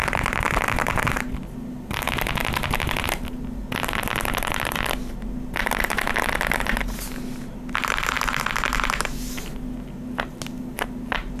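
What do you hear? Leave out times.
Wuque Studio Promise87 mechanical keyboard with factory-lubed WS Aurora Clear switches, a PC plate and PBT keycaps.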